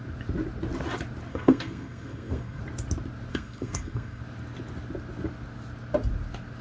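Close handling noise of fingers working stranded wires into the terminal block of a Schuko plug insert: scattered small plastic clicks and rustles of cable and insulation.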